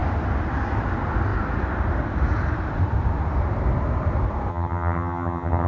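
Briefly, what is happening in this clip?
Airbus A320neo jet airliner on its landing roll: a steady rushing engine noise that slowly fades.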